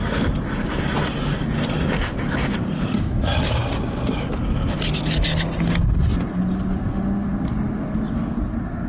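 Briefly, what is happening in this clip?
Small clicks and taps of a test light probe working in a relay socket.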